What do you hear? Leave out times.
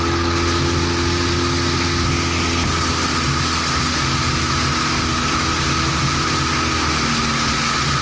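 Outboard motor of a boat running steadily under way.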